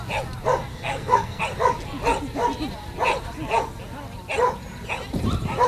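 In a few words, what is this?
dog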